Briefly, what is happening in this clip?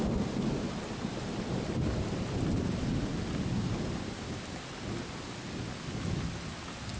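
Distant thunder rumbling over a steady hiss of rain.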